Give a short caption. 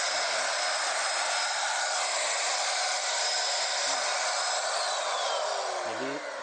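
Weyon 400-watt handheld stick vacuum cleaner running at its single speed: a loud, noisy, steady rush of suction with a high motor whine.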